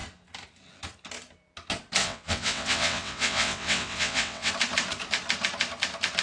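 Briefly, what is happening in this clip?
Groma Modell T manual portable typewriter being typed on: rapid clacking of keystrokes and typebars striking the platen, in long runs with short pauses between them.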